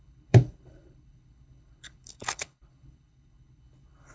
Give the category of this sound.
Sound effects > Objects / House appliances